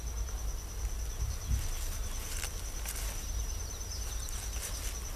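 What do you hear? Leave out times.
Scrubland ambience.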